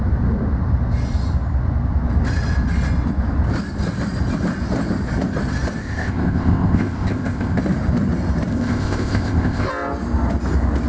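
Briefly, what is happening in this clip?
Norfolk Southern GE diesel locomotives (C40-9W and C40-8 types, V16 engines) rumbling slowly past close by, pulling a double-stack container train. The stack cars follow with a steady clickety-clack of wheels over the rail joints and crossing diamonds.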